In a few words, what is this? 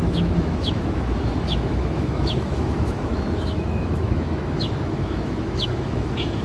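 street traffic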